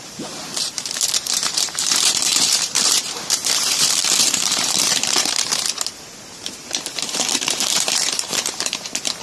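Tissue-paper sewing pattern crinkling as hands push a threaded needle through it to sew tailor's tacks. There are two spells of crinkling with a short lull about five and a half seconds in.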